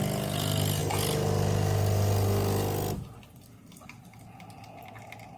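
Magimix Nespresso capsule coffee machine's pump buzzing steadily while it brews espresso into a glass mug. The buzz cuts off about three seconds in as the pour ends, leaving coffee dribbling from the spout.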